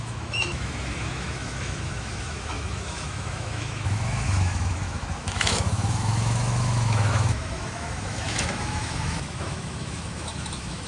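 Street traffic with motorbike engines running, one passing closer and louder about halfway through. A couple of sharp clicks ring out in the middle.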